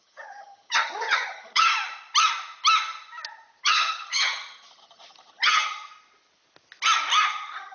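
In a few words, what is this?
dog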